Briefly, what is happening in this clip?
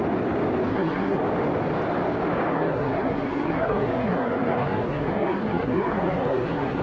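Boeing 737-500's twin CFM56-3 turbofan engines at takeoff thrust as the jet climbs out, a loud, steady jet noise.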